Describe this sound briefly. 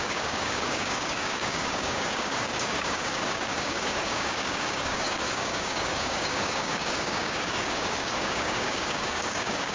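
Steady sound of rain: an even hiss with faint scattered ticks, unchanging throughout.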